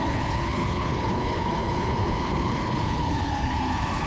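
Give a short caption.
Winged sprint cars' V8 engines running hard as they race on a dirt track, mixed with the wavering whine of a racing quadcopter's motors as it chases them.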